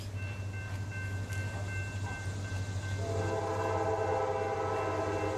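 Diesel locomotive air horn sounding a chord of several notes, coming in about halfway through and held to the end, over a steady low rumble.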